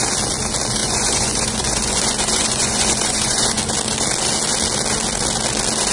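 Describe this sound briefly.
Senko hanabi sparkler throwing branching sparks from its glowing bead: a faint, steady crackling hiss.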